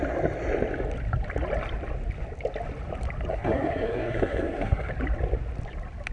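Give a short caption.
Underwater sound through a GoPro housing.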